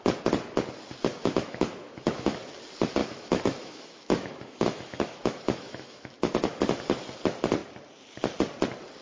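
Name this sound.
fireworks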